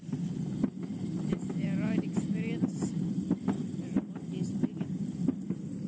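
Wheels of a homemade wooden wagon rolling on a concrete sidewalk while being towed behind a bicycle: a steady low rumble with repeated sharp knocks.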